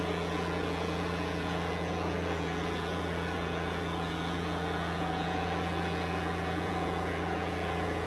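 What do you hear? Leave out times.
Subcompact tractor's diesel engine running steadily at a constant speed.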